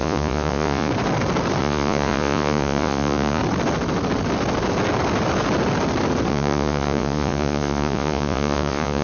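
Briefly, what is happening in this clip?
Helicopter in flight: loud, steady engine and rotor noise.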